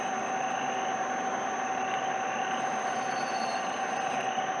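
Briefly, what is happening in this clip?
Metal lathe running under power feed, a boring tool cutting out the bore of a pulley.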